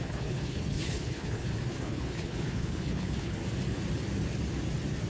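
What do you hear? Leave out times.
KAI diesel-electric locomotive running light, its engine giving a steady low rumble as it moves slowly up to a rake of passenger carriages to be coupled.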